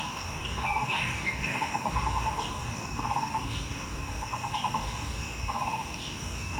Taomi Ln., Nantou County - Ecological pool
Bird calls, Frogs chirping, Sound of insects
Zoom H2n MS+XY
Puli Township, 桃米巷29-6號, 30 April 2015